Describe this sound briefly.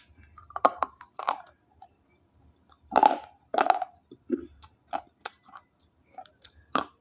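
Dry slate pencils bitten and chewed: a run of irregular, sharp crunches as pieces snap off and grind between the teeth.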